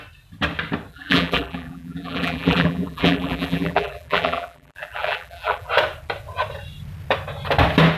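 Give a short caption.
Irregular plastic clicks, knocks and rattles of a GP-1125T printer's housing and parts being handled, as wiring is tucked inside and the print mechanism is moved into place, over a steady low hum.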